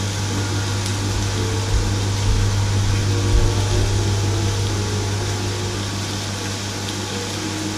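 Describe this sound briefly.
Meat sizzling in a cast-iron grill pan as an even hiss over a steady low hum.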